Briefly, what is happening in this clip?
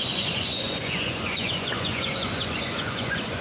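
Outdoor birdsong ambience: several small birds chirping and trilling over a faint steady hiss.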